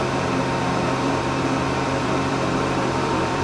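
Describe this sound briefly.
Diode laser engraver running while it engraves steel.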